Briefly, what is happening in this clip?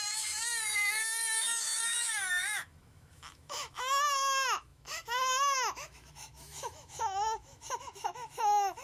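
Newborn baby crying: runs of short rising-and-falling cries broken by a long wavering wail.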